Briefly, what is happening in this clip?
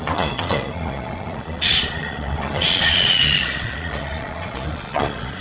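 JR 105 series electric train pulling slowly into a station.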